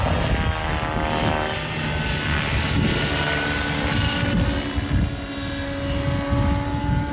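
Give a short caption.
T-Rex 550 radio-controlled helicopter flying overhead: the whine of its rotors and drive rises and falls in pitch as it manoeuvres.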